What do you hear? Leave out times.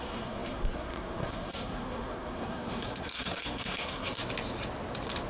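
Trading cards being handled and flicked through.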